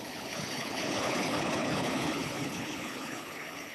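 A wave breaking and washing up the beach: a rush of surf that swells to its loudest about two seconds in and then dies away.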